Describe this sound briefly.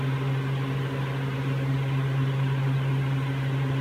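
Steady low mechanical hum of aerial ropeway machinery running while a car travels down the line.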